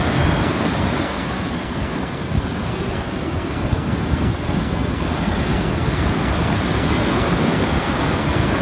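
Ocean surf breaking and washing up a sandy beach: a steady rush of foaming water that gently swells and ebbs.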